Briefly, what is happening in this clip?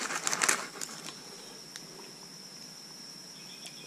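A dog crunching a crisp banana chip.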